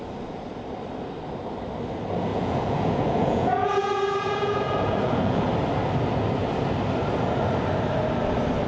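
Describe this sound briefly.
Metro rapid-transit train approaching and passing close by a platform, growing steadily louder.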